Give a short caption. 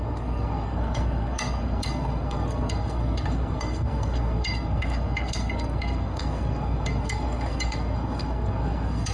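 Metal spoon scraping and clinking against a glass baking dish while thick paste is scraped out into a pot of broth.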